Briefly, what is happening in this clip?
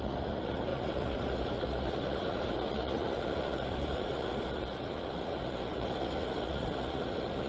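Ocean surf washing over a coastal rock ledge, mixed with wind on the microphone: a steady rushing noise with no distinct events.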